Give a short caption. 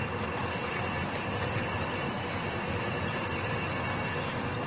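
Band sawmill running and cutting through wooden planks.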